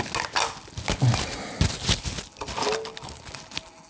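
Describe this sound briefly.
Plastic cling film crinkling and crackling as it is stretched tight over a drinking glass.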